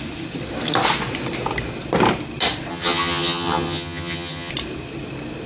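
A spoon knocking and scraping against a pot of soup as it is stirred, giving several sharp clicks over a low steady hum.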